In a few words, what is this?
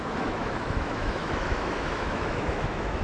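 ocean surf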